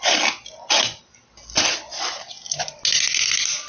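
A blade cutting into the taped cardboard of a mailer box: a few short scraping strokes, then a fast rasping run of cuts lasting under a second near the end.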